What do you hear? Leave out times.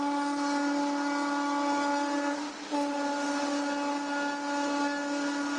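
Passenger train coaches running along the track.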